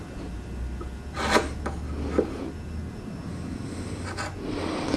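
A few faint, short scraping strokes of a narrow metal hand tool working the wood between dovetail tails, trimming the joint to its line, with a faint low hum under the first few seconds.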